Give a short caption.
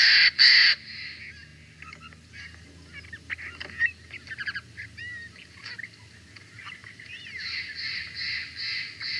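Steller's jay calling: runs of harsh, quickly repeated high notes, several times over.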